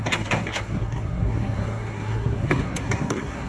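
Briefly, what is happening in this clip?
Caterpillar tracked excavator's diesel engine running steadily while it digs, with frequent knocks, clanks and scraping from the bucket working soil and rubble.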